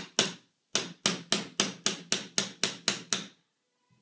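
Small hammer tapping a 1/8-inch punch, metal on metal, driving the roll pin through a Magpul MOE trigger guard. There are two taps, then a steady run of about ten at roughly four a second, then one last tap near the end.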